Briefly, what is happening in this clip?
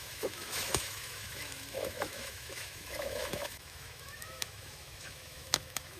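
Food frying in hot oil in a karahi.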